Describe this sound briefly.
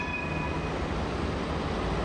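Modern low-floor electric trams running along street track among city traffic: a steady rumble of the trams and passing cars.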